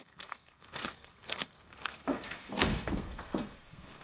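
Irregular footsteps and knocks, with a heavier thud about three seconds in.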